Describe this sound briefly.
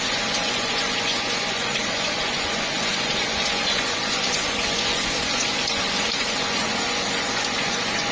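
Slow, light rain falling on tree leaves.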